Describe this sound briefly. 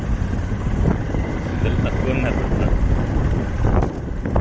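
Steady rumble of a vehicle driving over a rough, dusty country road.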